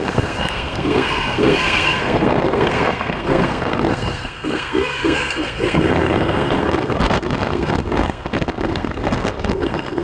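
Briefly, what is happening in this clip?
Kawasaki KDX 80 two-stroke dirt bike engine revving up and down while riding, its pitch rising and falling a few times. Wind on the microphone and knocks from the bike bouncing over rocky ground run throughout.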